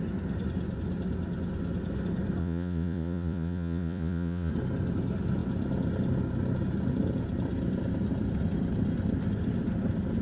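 Douglas DC-3 Dakota's radial piston engines running at taxi power, heard from inside the cabin as a steady low drone.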